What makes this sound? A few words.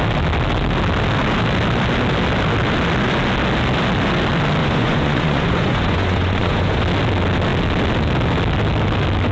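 model airplane engine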